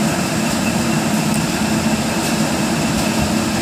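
Steady background hum and hiss, even throughout with no distinct events.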